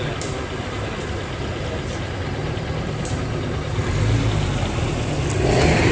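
Safari vehicle's engine running with a steady low rumble, growing louder about four seconds in and again near the end as it starts to pick up.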